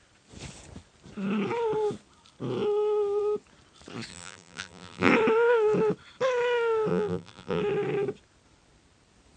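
Shiba Inu puppy making odd, excited play vocalisations while mouthing a hand: five drawn-out, whining calls of about a second each, level in pitch, with short gaps between them.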